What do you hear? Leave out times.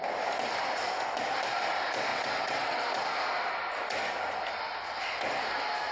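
Airsoft gunfire in an indoor arena.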